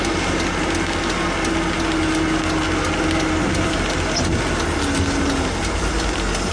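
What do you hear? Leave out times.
Motor vehicle engine running, over several edited clips.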